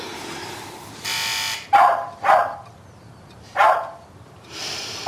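An electric doorbell buzzes once for about half a second, then a dog barks four times in short, separate barks.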